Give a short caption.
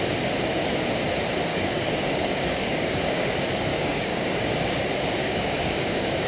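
Waterfall pouring steadily over a cliff: an even, unbroken rush of falling water.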